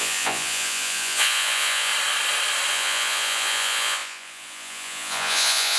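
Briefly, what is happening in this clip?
Soviet L-class 2-10-0 steam locomotive hissing steadily with escaping steam.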